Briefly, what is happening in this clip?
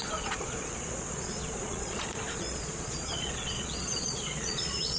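Outdoor ambience of many birds chirping over a steady, high-pitched insect drone.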